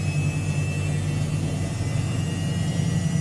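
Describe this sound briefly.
Luxor WM 1042 front-loading washing machine in its spin cycle with an unbalanced load: a steady motor hum and drum whir.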